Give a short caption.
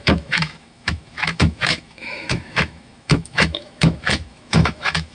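Hand-held ink pad tapped again and again onto a plastic embossing folder to ink it.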